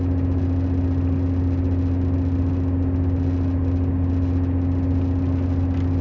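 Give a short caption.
Class 168 Turbostar diesel multiple unit heard from inside the passenger saloon. Its underfloor MTU 6R 183TD13H six-cylinder diesel engine drones at a steady pitch over a constant rumble of the train running.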